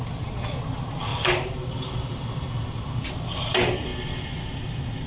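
Two sharp knocks about two seconds apart, each with a short ring, over a steady low hum.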